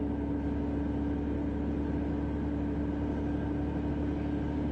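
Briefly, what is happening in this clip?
Mercedes-Benz O-500 bus's diesel engine running steadily, a constant low rumble with a steady hum that holds the same pitch throughout.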